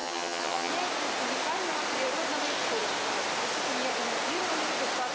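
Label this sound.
pool waterfall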